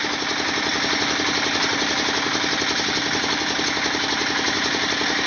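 A small engine running at a steady idle, with a fast, even pulsing beat and a steady hum.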